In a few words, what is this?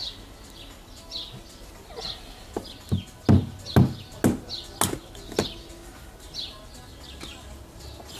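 knife chopping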